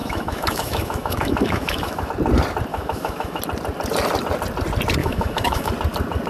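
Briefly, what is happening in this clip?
Hands and bare feet working through shallow muddy water, sloshing and squelching, with a few short sharp clicks over a steady low rumble.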